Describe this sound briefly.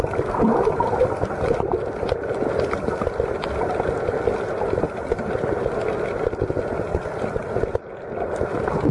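Muffled rushing and gurgling of water around a camera held underwater, with many small crackling clicks throughout.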